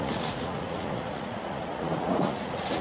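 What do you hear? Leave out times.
Steady interior running noise of an N700A Shinkansen passenger car in motion, a continuous hiss and rumble.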